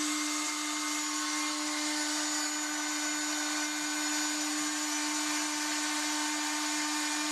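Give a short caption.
Spindle motor of a homemade CNC milling machine running at speed while its small end mill cuts a very shallow pass through 1/8-inch aluminium sheet: a loud, steady whine over a strong even hum with a cutting hiss, unchanging throughout.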